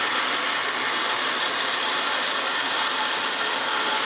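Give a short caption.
Oxy-fuel gas torch flame hissing steadily.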